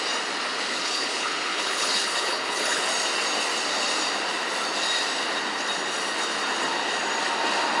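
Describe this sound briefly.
Amtrak passenger train passing close by.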